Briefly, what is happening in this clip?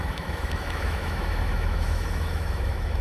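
Class 158 diesel multiple unit passing slowly round a tight curve, its diesel engines giving a steady low rumble.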